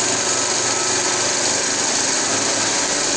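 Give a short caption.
35mm film projector running, its film-advance mechanism clattering in a fast, even rhythm over a steady motor hum.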